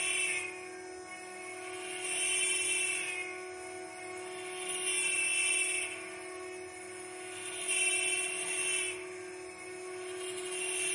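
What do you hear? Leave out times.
CNC router's electric spindle running with a steady whine.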